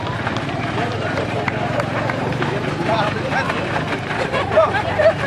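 Footfalls of a group of people running drills on a dirt ground, amid indistinct voices and chatter.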